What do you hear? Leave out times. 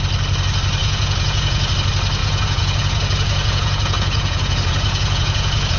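Chevy Aveo engine, its crankcase filled with water instead of oil, running with the key held and the throttle floored.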